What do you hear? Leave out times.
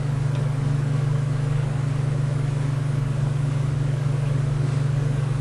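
A steady low hum that does not change, with a few faint light taps.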